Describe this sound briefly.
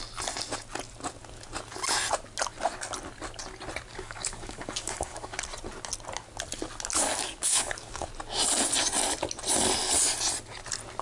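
A person eating pasta close to the microphone: steady chewing and biting.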